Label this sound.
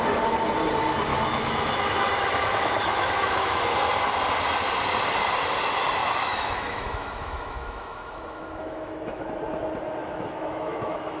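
train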